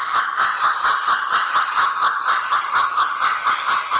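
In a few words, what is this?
model locomotive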